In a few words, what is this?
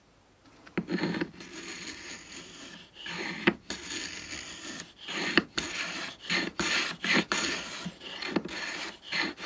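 power tool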